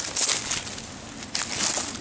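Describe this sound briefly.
Footsteps crunching and rustling through dry fallen leaves on a forest trail, coming in uneven bursts.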